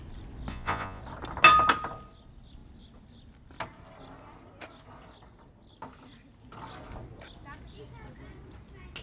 Bleialf, Deutschland - KInder spielen Minigolf / Children playing mini golf
Im Hintergarten eines Restaurants spielen Kinder Minigolf; Stimmen, Abschläge, rollende Bälle, Vögel.
In the back garden of a restaurant, children playing mini golf; Voices, tee offs, bowling balls, birds.
Bleialf, Germany